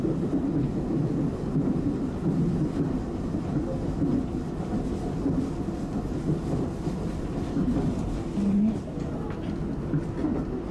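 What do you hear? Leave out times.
Tobu 10030 series electric commuter train running along the line: a steady rumble of wheels on rail and running gear, heard from inside the leading car.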